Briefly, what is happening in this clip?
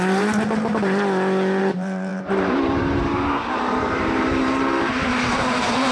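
Rally car engines run hard at high revs. The pitch climbs and drops again and again as the drivers change gear and lift off the throttle.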